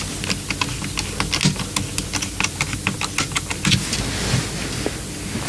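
Irregular small clicks and taps of hands and small tools handling the opened plastic radio-transmitter case and its internals, with two sharper clicks about one and a half seconds in and near the middle.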